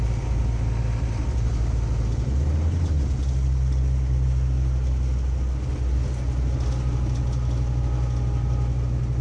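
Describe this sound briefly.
Scania OmniCity single-deck bus's diesel engine and running gear heard from inside the passenger saloon while under way.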